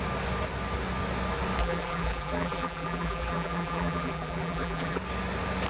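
Steady engine and cabin noise of a jet airliner heard from inside the cabin, a constant rumble with a faint steady whine over it.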